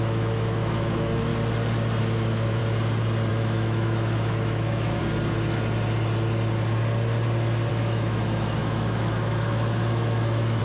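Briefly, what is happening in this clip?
Lawn mower engine running at a steady speed, a constant hum with no change in pitch.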